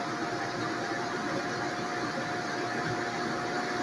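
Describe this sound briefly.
High-powered countertop blender running at full speed, pureeing soaked lentils and water into a thin batter, with a steady whine over the motor noise.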